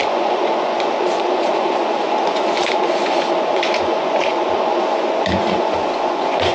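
Scattered light clicks and taps of chopsticks against a plastic aloe pouch and a bowl as aloe pieces are picked out into yogurt, over a steady background hum.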